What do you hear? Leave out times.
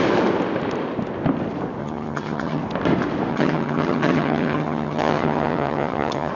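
Fireworks going off.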